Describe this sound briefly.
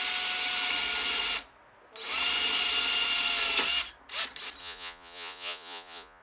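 Cordless drill with a long 3/8-inch (9.5 mm) bit drilling through into a boat's center console.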